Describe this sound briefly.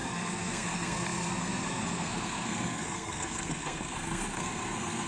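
Escorts Digmax II backhoe loader's diesel engine running steadily near idle.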